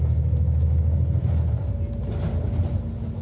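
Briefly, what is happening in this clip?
Inside an ADL Enviro400MMC double-decker bus under way: a steady low engine and driveline rumble, its note repeatedly rising and dropping back as the bus pulls along.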